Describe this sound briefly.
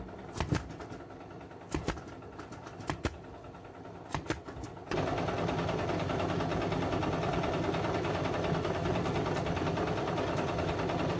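Pneumatic upholstery staple gun firing again and again, sharp clacks at uneven intervals as staples are driven through fabric into the frame.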